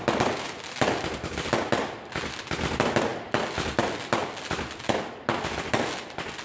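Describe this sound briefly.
Fireworks.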